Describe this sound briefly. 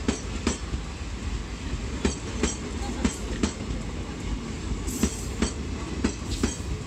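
Indian Railways passenger coaches rolling past on an arriving train: a steady low rumble with a rhythmic clicking of the wheels over the rail joints, and a faint high squeal at times.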